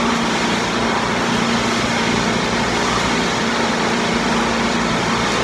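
Steady background hum and hiss of room noise, with a faint steady low tone and no breaks or sudden sounds.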